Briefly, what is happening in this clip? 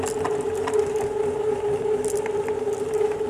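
Motor-driven cast-metal meat grinder running steadily with a constant hum, its auger turning, while frequent small crackles and crunches come from leftover bits being crushed in the barrel.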